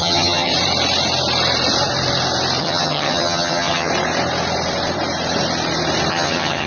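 Farm tractor's diesel engine running steadily under load while pulling a two-bottom hydraulic reversible plough through dry soil.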